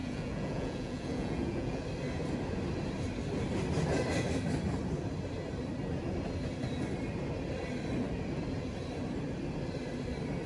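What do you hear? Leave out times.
Steel wheels of loaded-and-empty-era coal hopper cars on a CSX freight rolling past on the rail: a continuous heavy rumble that swells now and then as the trucks go by.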